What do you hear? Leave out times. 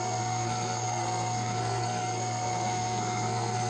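Multirotor drone's electric motors and propellers whining steadily, with a strong low hum under a high-pitched whine.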